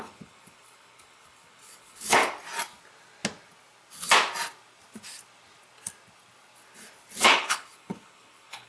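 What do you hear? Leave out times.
Chef's knife cutting through raw beets and knocking down onto a plastic cutting board.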